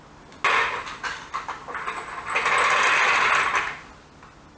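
A metal trolley jack being fetched and handled: a sudden clatter about half a second in, a few sharp knocks, then about a second of scraping noise with a thin high ring.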